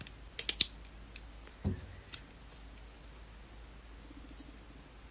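Charger packaging being pulled open by hand: a quick cluster of sharp crinkly clicks under a second in, a dull knock and a small tick about two seconds in, then faint rustling.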